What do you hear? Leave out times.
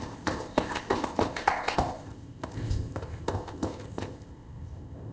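A hand mixing and beating thick urad dal batter in a stainless steel bowl.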